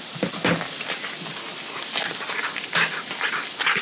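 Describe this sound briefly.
A domestic cat chewing and biting into a baby rabbit, crunching its small bones in irregular clicks and crunches.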